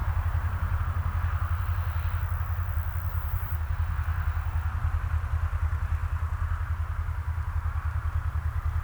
Field, Taavi Tulev, Average day at summer